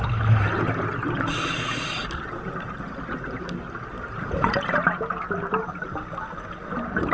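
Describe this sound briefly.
Scuba diver breathing through a regulator, heard through an underwater camera housing.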